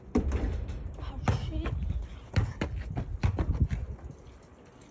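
A basketball thudding several times as it hits and bounces, the loudest thud about a second in and the last ones coming closer together.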